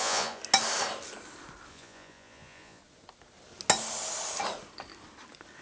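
Soft rubbing and handling sounds as small fabric pieces and a steam iron are moved on a wool pressing mat, with a light knock about a second in and another about four seconds in.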